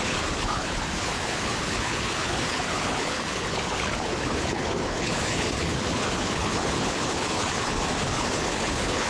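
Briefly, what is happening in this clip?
Small waves breaking and washing up a sandy beach, a steady surf, with wind buffeting the microphone in gusts.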